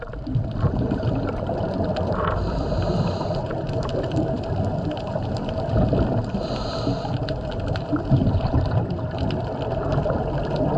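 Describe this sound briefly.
Scuba diver breathing underwater through a regulator.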